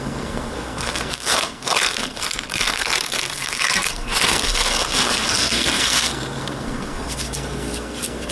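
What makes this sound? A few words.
cloth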